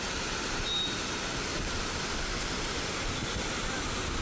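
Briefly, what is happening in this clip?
Steady rush of floodwater in torrent heard from high above, with wind buffeting the phone's microphone in deep rumbling gusts a few times.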